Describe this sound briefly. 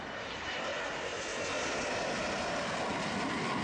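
Panavia Tornado jets flying past on approach with landing gear down: loud, steady jet engine noise from their twin turbofans.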